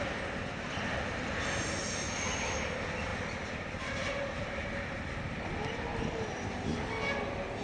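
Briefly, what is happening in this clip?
Freight train of loaded fuel tank wagons rolling past, its wheels clattering steadily over the rail joints.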